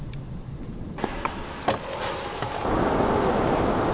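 Car road noise: a low rumble that builds into a steady rushing hiss in the second half, with a few light clicks in between.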